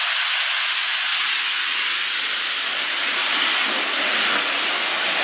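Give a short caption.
Nilfisk hot-water pressure washer spraying through its lance onto a car's engine bay: a steady, loud hiss of high-pressure water and steam.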